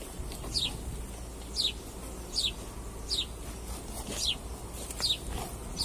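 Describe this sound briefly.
A bird calling over and over.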